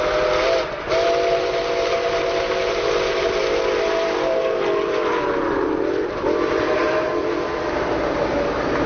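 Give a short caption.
Nickel Plate Road 765's chime steam whistle blowing long blasts, a chord of several notes with two brief breaks. The pitch drops as the 2-8-4 Berkshire locomotive passes, over the steady rushing noise of the moving train.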